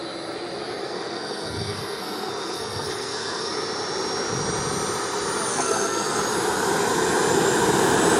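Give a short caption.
Model turbine jet engine running at flight power with a high whine and rushing air, heard from the camera on board the model.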